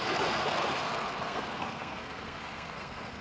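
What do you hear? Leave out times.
Ocean surf washing on a beach over a steady breeze.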